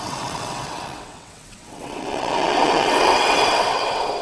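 A woman's deep, audible yoga breathing held in downward dog, in the throat-narrowed ujjayi style of Ashtanga. Two long breaths: a shorter, softer one, then a longer, louder one from about two seconds in.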